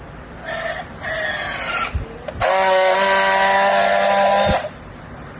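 Battery-powered handheld strapping tool working on a plastic strap around a bale: two short motor whines as it pulls the strap tight, then a louder, steady whine for about two seconds as it friction-welds the seal, cutting off sharply.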